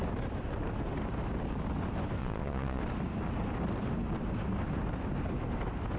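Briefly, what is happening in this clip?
Steady wind rush on the microphone over the rumble of an Arrow Dynamics steel roller coaster train running along its track.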